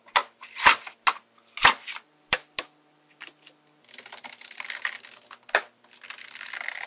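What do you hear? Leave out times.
Small magnetic balls clicking as they snap onto a magnetic-ball model: sharp single clicks at uneven intervals, some loud.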